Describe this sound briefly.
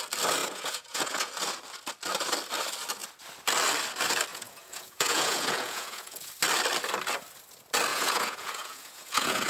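Snow shovel digging into and scraping packed snow, an irregular run of crunches and scrapes as heavy snow is cleared off a vehicle's roof and hood.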